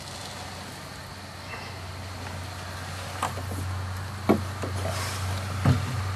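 Steady low hum with a few sharp knocks and clatter in the second half, coming more often toward the end, as things are handled inside a hunting blind.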